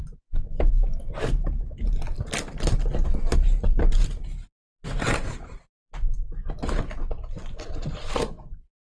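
A sealed Panini Legacy Football hobby box being torn open and its stack of foil card packs pulled out and handled. Crackling, tearing cardboard and wrapping and crinkling foil come in several stretches, broken by short gaps.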